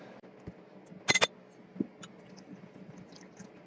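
A few light clicks of laboratory glassware being handled at a separatory funnel, the loudest a short cluster about one and a half seconds in and a smaller one about two seconds in, against a quiet room.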